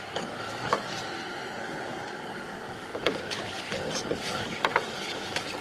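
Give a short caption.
Steel wrenches clicking and clinking against the 7/8 fitting of a skid steer's oil drain hose as it is cracked loose, over a steady background hum.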